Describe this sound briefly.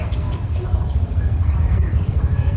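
Outdoor ambience.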